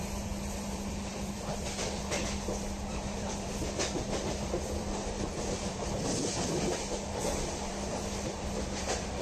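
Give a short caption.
Mandavi Express passenger train running, heard from inside a coach: a steady rumble with a low hum, and scattered clicks of the wheels over rail joints.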